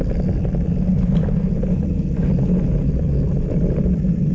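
Mountain bike riding over rough trail, heard through a bike- or helmet-mounted GoPro: a loud, steady rumble of tyres and wind buffeting the camera's microphone, with a constant scatter of small knocks and rattles.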